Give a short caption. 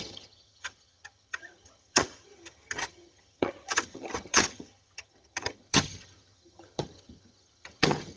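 Split bamboo strips and poles knocking and clattering against each other as they are handled and laid down: a series of sharp, hollow knocks at irregular intervals.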